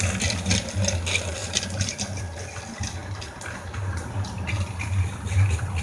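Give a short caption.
Small electric motor of a battery-powered toy train whirring steadily as it runs around blue plastic track, with light clicking and rattling from the wheels and cars.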